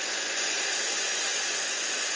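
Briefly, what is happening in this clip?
Air hissing steadily out of a motorcycle's front tubeless tire through the valve stem as the tire is deflated.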